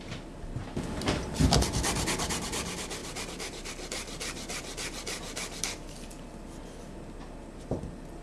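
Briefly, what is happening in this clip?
Fresh ginger being grated on a fine rasp grater.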